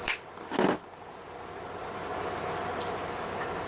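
Three sharp clicks in the first second from makeup bottles being handled while mixing moisturizer into foundation.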